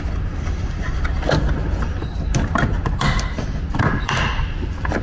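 Sharp plastic clicks and taps from handling a car's accessory fuse box and its pinned wiring: about six scattered clicks, the two loudest close together about four seconds in.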